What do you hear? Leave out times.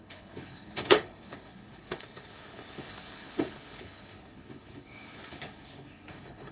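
Sheet-metal outer casing of a George Home GDM301B-16 microwave oven being slid and pressed into place by hand: metal scraping with three sharp knocks.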